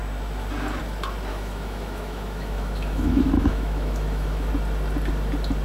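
Homemade mini humidifier running quietly: a small 12 V fan and an ultrasonic fogger in a plastic tub of water, with faint liquid sounds over a low steady hum. A few small knocks come about three seconds in.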